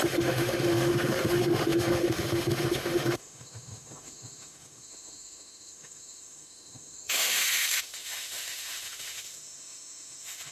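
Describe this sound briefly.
Running, splashing water in a few cut-together clips.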